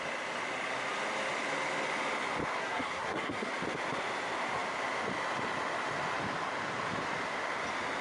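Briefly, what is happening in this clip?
Road and wind noise of a moving car heard from inside.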